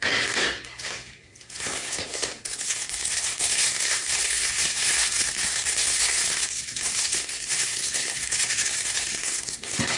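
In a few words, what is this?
candy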